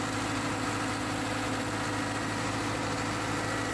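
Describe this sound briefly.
Powerscreen Chieftain 1700 three-deck tracked screen running, its diesel engine giving a loud, steady drone.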